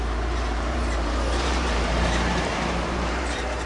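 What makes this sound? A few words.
car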